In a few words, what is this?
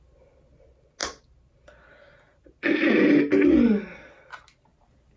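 throat clearing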